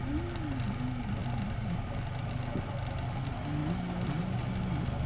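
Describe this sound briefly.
Motor-driven potter's wheel spinning steadily, its drive giving off a low, even hum while clay is thrown on it.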